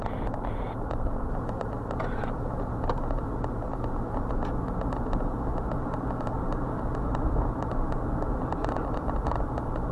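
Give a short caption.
Steady engine hum and tyre and road noise of a car driving at town speed, heard from inside the cabin.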